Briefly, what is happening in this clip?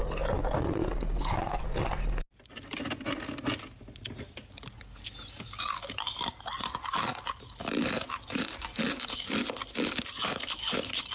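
Hard clear ice being bitten and crunched close to the microphone, over a low hum.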